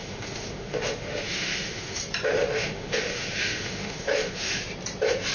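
Spatula scraping buttered speculoos biscuit crumbs out of a plastic bowl into a metal pastry ring: faint, soft scrapes and crumb patters, a few short ones.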